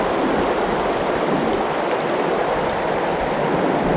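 River water rushing steadily over a shallow, rocky riffle.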